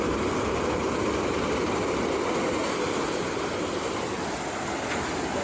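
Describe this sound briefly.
Sea surf breaking on a rock seawall, a steady wash of noise.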